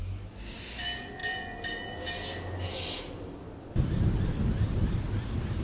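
Dark ambient soundscape: a low rumble under a few held, droning tones with hiss. About three and a half seconds in it gives way suddenly to a dense, louder rain-and-thunder-like rumble, with a row of short high chirps repeating above it.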